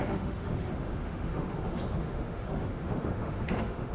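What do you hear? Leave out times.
A state-transport bus running on the road, heard from the driver's cabin: a steady engine and road rumble.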